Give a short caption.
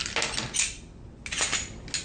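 Glock pistol being handled.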